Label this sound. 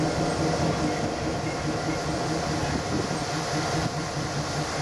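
diesel locomotive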